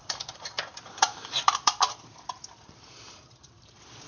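Light metallic clicks and clinks of a hand tool against the front fuel bowl fittings of a Holley 4150 carburetor, about a dozen over the first two and a half seconds.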